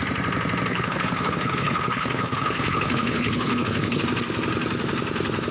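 Engine of a two-wheel walking tractor running steadily, with a fast, even chugging beat.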